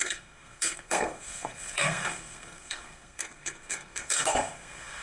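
Scattered sharp metallic clicks and taps from hand-oiling the rocker arms of an old, stopped tug boat diesel engine, the loudest about two seconds in and a quick cluster near the end.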